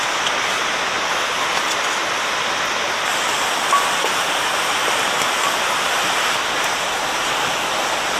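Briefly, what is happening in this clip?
Steady rushing hiss with a few sharp clicks and clinks scattered through it.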